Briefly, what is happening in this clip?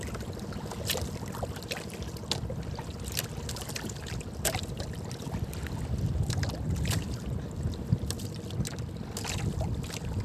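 Water lapping and sloshing against the hull of a small outrigger boat, over a low rumble, with scattered sharp clicks and taps.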